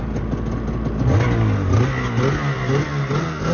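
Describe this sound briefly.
Polaris 9R two-stroke snowmobile engine running on its first start after an engine swap.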